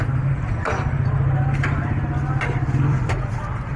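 Heavy cleaver chopping buffalo trotter bone on a wooden chopping block: two hard strikes in the first second, then a few lighter knocks, over a steady low hum.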